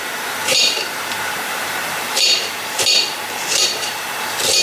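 A knife cuts strawberries on a ceramic plate, and the blade clinks against the plate about five times at uneven intervals.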